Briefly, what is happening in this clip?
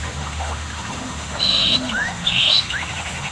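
Shallow stream running over rocks, with birds chirping above it.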